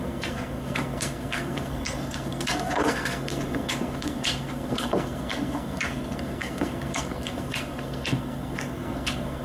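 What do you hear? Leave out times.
Close-miked eating sounds: chopsticks and a spoon clicking and scraping against a bowl while stirring and serving saucy braised monkfish with bean sprouts, mixed with mouth and chewing noises. The irregular small clicks run throughout.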